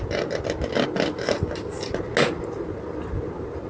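Homemade LEGO spinning top spinning on a studded LEGO baseplate, its plastic scraping with a rapid, fading rattle as it slows. A little over two seconds in there is one sharp plastic clack as it tips over.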